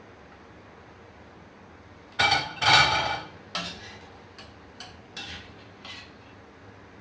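A metal utensil clattering against a steel cooking pot as boiled beets are lifted out of it: a loud clatter about two and a half seconds in, then several lighter clinks.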